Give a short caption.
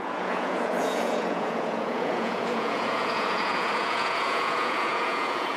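A Detroit People Mover car running along its curved elevated guideway: a steady rail running noise that grows louder as it approaches.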